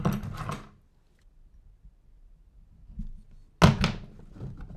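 Handling noises at a modelling workbench: a brief rustle at the start, then quiet, then one sharp knock about four seconds in, as of a small tool or part being set down, followed by light handling sounds.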